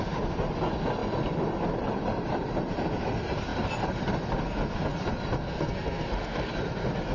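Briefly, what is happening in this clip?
Freight cars of a unit coal train rolling past, their wheels clattering over the rail joints.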